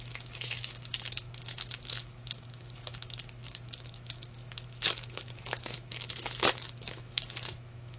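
Foil Pokémon booster pack wrapper being torn open and crinkled by hand: a string of sharp crackling rips and rustles, loudest about two thirds of the way through.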